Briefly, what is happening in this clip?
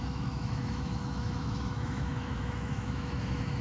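Bizon Rekord combine harvester running steadily: a constant low diesel drone with a steady whine over it, and a few brief rattles.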